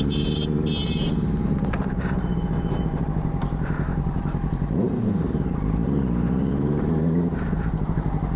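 Motorcycle engine running as the bike rolls in slowly, its note falling off the throttle, with a quick throttle blip about four and a half seconds in and then low-rev running. Three short high-pitched beeps near the start.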